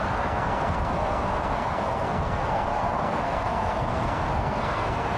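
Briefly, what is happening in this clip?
Strong wind buffeting the microphone in uneven low thumps over a steady, loud rushing noise.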